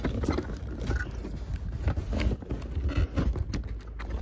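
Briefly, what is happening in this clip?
Cardboard box flaps being handled and pulled open.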